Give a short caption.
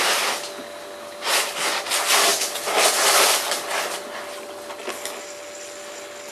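Dry rice grains hissing and rattling as a ferret digs, burrows and rolls in a plastic tub full of rice.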